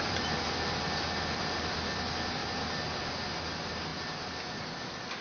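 Steady cockpit noise of an Airbus A320 airliner in climb, the rush of airflow and engine noise with a couple of faint steady tones. It fades gradually over the last couple of seconds.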